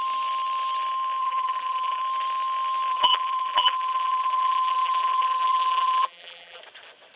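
NOAA Weather Radio warning alarm tone, a steady 1050 Hz tone over hiss from a Midland WR-100 weather radio's speaker, signalling a warning about to be read; it cuts off sharply about five and a half seconds in, leaving faint static. About two and a half seconds in, two short beeps half a second apart sound from the radio's buttons being pressed.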